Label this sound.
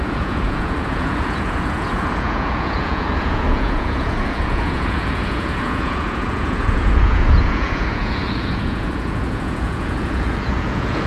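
jet engine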